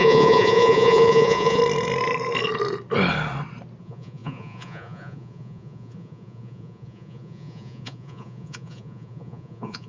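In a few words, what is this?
burp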